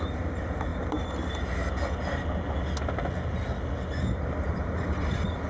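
Excavator diesel engines running with a steady low rumble, with one sharp knock about a second in.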